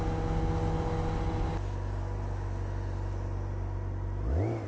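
Campagna T-Rex three-wheeler's motorcycle engine running at road speed through its Akrapovič exhaust, a steady drone. Near the end the pitch rises and falls briefly as the trike revs past alongside.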